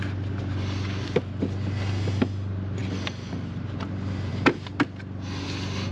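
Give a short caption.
Scattered clicks, knocks and rustles of hand work on a Jeep's battery box and cabling.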